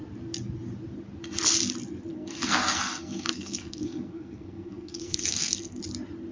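A spatula scraping and scooping a dry, gritty mixture of salt, chili and dried shrimp out of a pan, heard as four short crunchy scrapes. A faint steady hum runs underneath.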